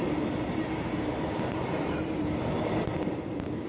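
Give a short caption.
Intermodal freight train's wagons, loaded with semi-trailers and containers, rolling past.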